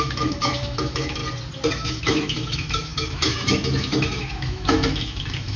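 Metal spatula scraping and clinking against a stainless steel wok as food fries in oil. Frequent short clicks run over a steady sizzle.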